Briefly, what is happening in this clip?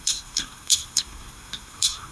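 Hand ratchet cable tool clicking stroke by stroke as it works around a thick black power cable.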